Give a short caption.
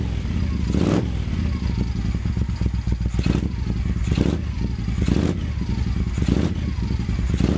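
1974 Moto Guzzi Eldorado 850 air-cooled V-twin idling through stainless Mistral slash-cut slip-on exhausts, with short throttle blips.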